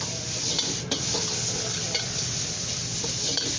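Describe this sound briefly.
A metal ladle scraping and clanking in a wok as noodles are stir-fried, with many quick strikes over a steady sizzle and the low steady roar of the gas wok burner.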